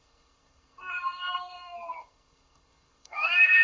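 House cat meowing twice, long drawn-out meows, the first falling slightly in pitch and the second rising; the cat is throwing a fit to be let into the basement.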